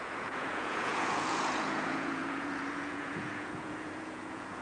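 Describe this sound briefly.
Diesel buses running in town traffic.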